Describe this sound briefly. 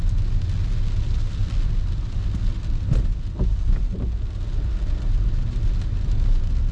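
Inside a car driving in the rain: a steady low rumble of engine and road with the hiss of tyres on wet pavement, and occasional light knocks.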